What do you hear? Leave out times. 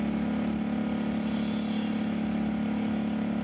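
Concrete poker vibrator's drive motor running steadily, a continuous loud hum, while its needle works wet concrete.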